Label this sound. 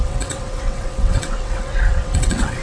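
computer mouse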